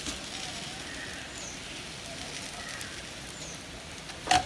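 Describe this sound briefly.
Raw chapati dough cooking on a hot tawa with a steady faint sizzle.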